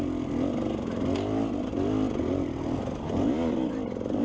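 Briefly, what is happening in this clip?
KTM enduro dirt bike engine revving up and down repeatedly as it is ridden over rough, rocky trail.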